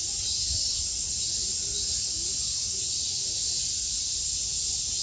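A dense chorus of summer cicadas: a steady, high, shrill hiss with no break.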